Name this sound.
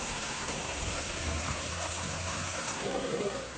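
running water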